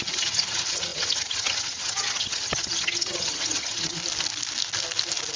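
Batter-coated chicken pieces sizzling faintly as they deep-fry in hot oil in a kadai over a high flame. There is a steady fine crackle, with one sharp click about two and a half seconds in.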